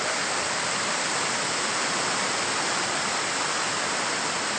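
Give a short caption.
Fast-flowing floodwater rushing loudly and steadily.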